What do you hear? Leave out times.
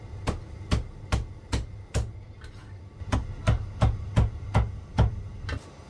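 Heavy Chinese cleaver chopping crispy roast pork belly on a round wooden chopping block.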